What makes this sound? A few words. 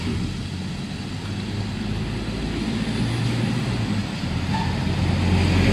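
traffic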